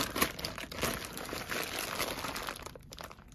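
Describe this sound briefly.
Packaging crinkling and rustling as a box of jewelry is handled and opened up, with many small crackles.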